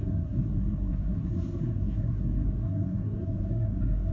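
Tyne and Wear Metrocar heard from inside the passenger car as it moves slowly: a steady low rumble with a constant thin hum above it. The train has a brake fault and is being run back into the station.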